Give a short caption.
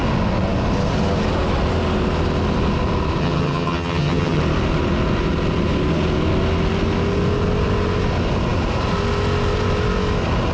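Dirt bike engine running under way, heard close up from the bike carrying the camera, its pitch rising and falling again and again with the throttle over a constant rumble and rushing noise.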